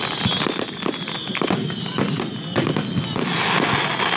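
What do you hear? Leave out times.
Aerial fireworks shells bursting overhead.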